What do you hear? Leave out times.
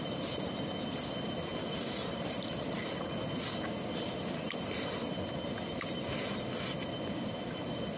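Steady high-pitched drone of insects in the vegetation.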